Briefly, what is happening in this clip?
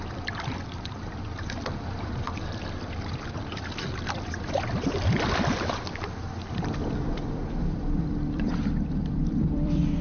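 Water sloshing and splashing around a diver at the surface beside a small boat.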